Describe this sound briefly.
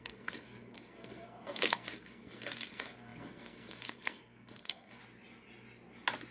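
Hands kneading and squeezing homemade slime, making an irregular run of sticky clicks and pops as it is folded and pressed.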